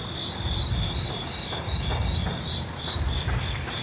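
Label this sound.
cricket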